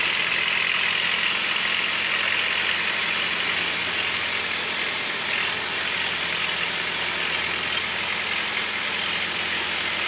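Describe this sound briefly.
Engine of a motorised outrigger boat (bangka) running steadily while underway towing a fishing line, with an even hum and a steady hiss over it.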